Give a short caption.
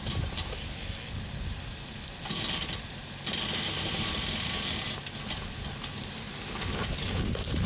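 Land Rover Discovery 3 idling as it creeps down a steep dirt slope, with the crackle of tyres on loose earth and stones.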